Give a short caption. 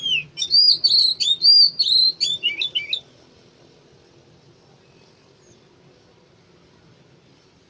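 Oriental magpie-robin (kacer) singing.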